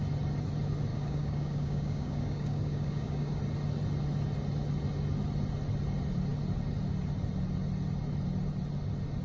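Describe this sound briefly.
Kodiak 100's Pratt & Whitney PT6A turboprop engine and propeller droning steadily, heard from inside the cockpit on approach, with a strong low hum from the spinning propeller.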